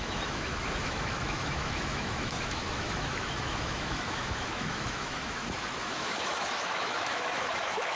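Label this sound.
stream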